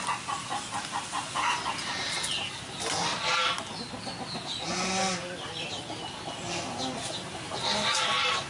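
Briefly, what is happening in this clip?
Chickens clucking now and then over a steady outdoor background.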